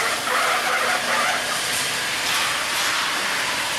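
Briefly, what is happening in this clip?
Mechanical rebar mesh welding machine running: a series of sharp crackling strikes as the weld heads fire on the wire crossings, over a continuous mechanical clatter.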